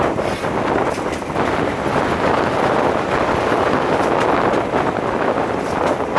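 Heavy wind buffeting the microphone as it is held out of the window of a moving train hauled by a Class 26 diesel locomotive, the running of the train under the steady wind noise.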